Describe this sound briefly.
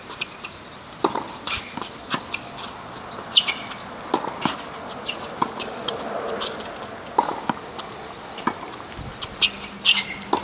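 Tennis balls struck by a racket and bouncing on a hard court.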